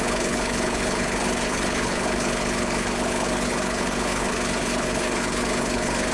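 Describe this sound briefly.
Film projector running.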